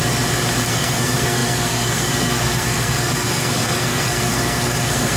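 Steady background hum of commercial kitchen machinery: a low drone with several fixed tones above it, unchanging throughout.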